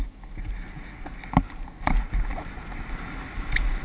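Downhill mountain bike rolling over a dirt trail, its frame and parts rattling, with several sharp clicks and knocks over bumps, the loudest about a second and a half and two seconds in. Wind buffets the helmet-mounted camera's microphone in a low, gusty rumble.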